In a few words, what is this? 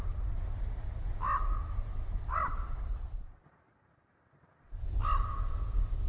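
bird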